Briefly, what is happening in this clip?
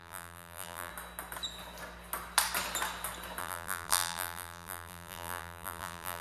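Table tennis rally: a plastic ball clicking as it bounces on the table and is struck with a rubber paddle, with a few louder hits among many light clicks. A steady low hum runs underneath.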